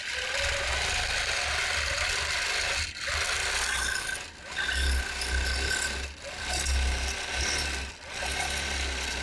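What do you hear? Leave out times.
Longarm quilting machine stitching, a faint steady mechanical chatter over a low hum that swells and eases unevenly as the machine is moved.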